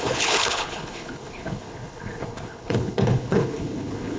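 A brief rush of hissy noise at the start, then a cluster of knocks and thuds on a bass boat's deck about three seconds in.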